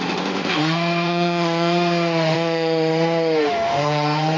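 Two-stroke chainsaw running hard as it cuts into a coconut palm stump. Its engine note drops as the chain bites into the wood, under a second in, and sags again briefly a little before four seconds in.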